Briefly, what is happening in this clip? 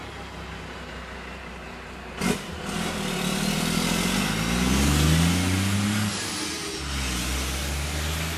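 A pickup truck's engine running loud.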